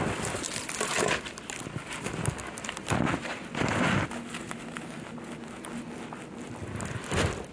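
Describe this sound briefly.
Boots crunching through deep snow, an irregular run of footsteps and kicks with a few louder stamps.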